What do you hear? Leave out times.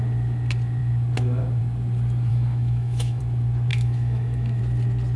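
Small plastic and metal handling noises from a smartphone being reassembled with tweezers: a few sharp isolated clicks and taps over a steady low hum.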